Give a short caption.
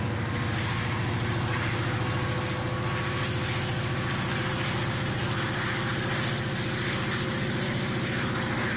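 Norfolk Southern EMD diesel locomotive's engine drone as the unit passes, its pitch slowly rising.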